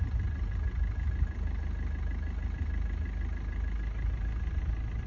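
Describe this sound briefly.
Vehicle engine idling: a steady low rumble that surges now and then, with a faint steady high whine above it.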